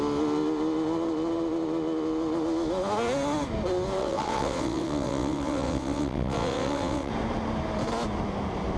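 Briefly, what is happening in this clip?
Yamaha Banshee's 350 cc twin-cylinder two-stroke engine, breathing through Keihin 28 mm carbs and Toomey T5-style drag pipes, ridden hard on the throttle. The revs climb and drop again and again through the gears.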